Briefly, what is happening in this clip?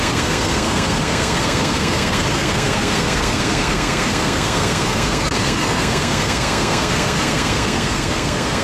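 Small forest waterfall cascading over boulders into a rocky pool: a steady, deep rush of water.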